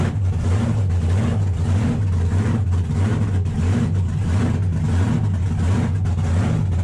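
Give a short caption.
Warbird's supercharged 1,700 hp burnout-car engine idling loud and lumpy while it warms up.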